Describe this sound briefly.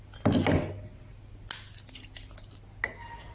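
Steel back of a Marples Gold Chip chisel being lapped flat on a 1200-grit waterstone: quick, even back-and-forth scraping strokes.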